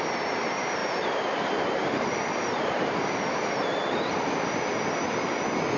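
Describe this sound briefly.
Wind rushing over the microphone of a camera on a mountain bike descending a paved road at over 60 km/h: a loud, steady roar with a thin, high whistle that wavers in pitch and breaks off now and then.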